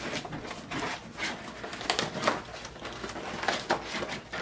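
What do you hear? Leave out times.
Crinkling and rustling of plastic-bagged parts and cardboard packaging being handled, with irregular crackles and small knocks.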